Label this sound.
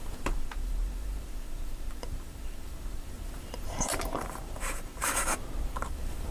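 model parts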